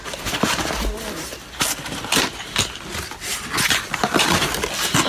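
A cardboard box being opened and handled by hand: irregular clicks, taps and crackles of cardboard and packaging.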